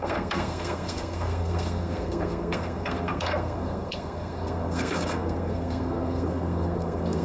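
A steady low hum with a few faint scattered clicks and taps.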